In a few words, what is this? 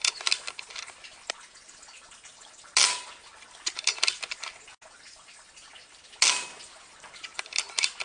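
air rifle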